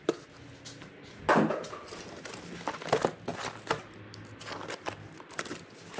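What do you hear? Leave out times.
Cardboard boxes and packing material being handled: irregular rustling, scraping and knocks of cardboard.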